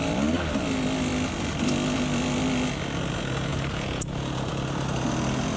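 Husqvarna TE 150 two-stroke dirt bike engine running at low speed. It revs up and back down briefly about half a second in, then holds a steady low pitch. One sharp click comes about four seconds in.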